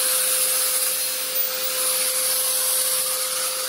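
Power sander running steadily on the fibreglass mould, one constant whine under an even hiss.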